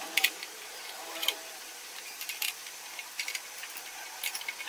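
Short, sharp metallic clicks and ticks at irregular intervals, about half a dozen, from a socket wrench extension and metal fittings as the fuel pump's mounting bolts are undone on a motorcycle fuel tank.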